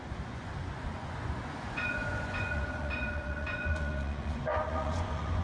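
A streetcar's warning bell rings four times in a steady rhythm, then a short horn toot sounds about three-quarters of the way in, over low street traffic rumble.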